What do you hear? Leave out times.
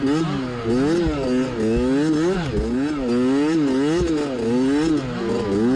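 Dirt bike engine ridden hard over rough ground.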